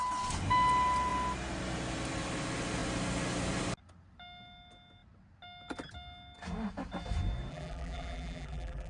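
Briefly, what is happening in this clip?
Subaru Outback key-in-ignition reminder chime.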